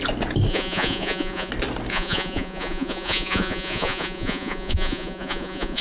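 Close-up chewing and mouth sounds of people eating, with scattered small clicks and a low thump about five seconds in.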